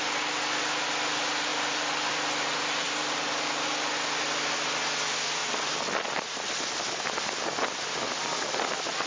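Speedboat engine running at speed, a steady drone under the rush of the wake spray and wind on the microphone. About five and a half seconds in, the steady engine note gives way to irregular splashing and wind buffeting.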